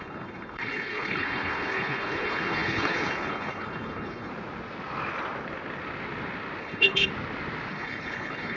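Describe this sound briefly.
Motorcycle riding along a road, engine and wind rushing on the microphone.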